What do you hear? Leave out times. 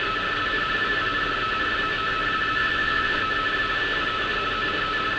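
Radioteletype (RTTY) navigation-warning signal heard through a shortwave receiver's speaker: a continuous warble, the signal flicking rapidly between two tones, over a bed of shortwave static hiss. The signal is clean enough to decode, and the warning text prints as it plays.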